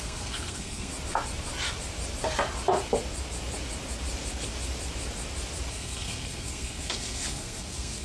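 Light knocks and rubs of a cylindrical case being handled and set down on a wooden table: one knock about a second in, then a quick cluster of three about a second later, and only faint handling sounds after that.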